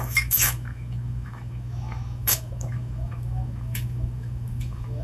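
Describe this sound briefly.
Instant noodles being slurped and eaten close to the microphone: a few short, sharp slurps and mouth sounds.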